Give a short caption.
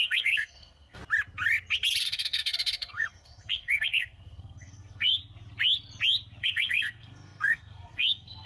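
Red-whiskered bulbul singing in short, quick, repeated chirping phrases.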